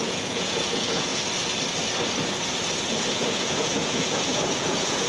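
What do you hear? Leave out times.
Diesel heavy machinery running with a steady rattling clatter: first a Hitachi Zaxis 210F excavator.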